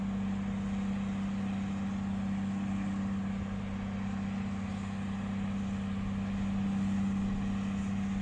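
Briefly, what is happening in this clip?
Heavy diesel engines of a lowboy truck and wheel loader running with a steady low drone.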